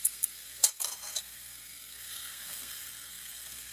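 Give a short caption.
Salmon fillets frying in butter in a frying pan: a steady sizzle.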